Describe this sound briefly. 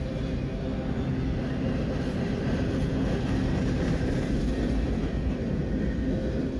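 CSX mixed manifest freight cars (boxcars and tank cars) rolling steadily past, steel wheels running on the rails.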